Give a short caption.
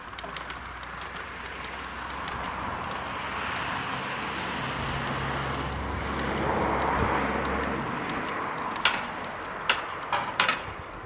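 Level-crossing barrier drives running as the two striped booms swing down, with a steady low hum from the motors.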